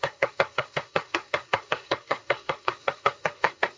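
Chef's knife slicing a peeled cucumber into thin half-moons on a plastic cutting board: a quick, even run of knife taps on the board, about seven a second.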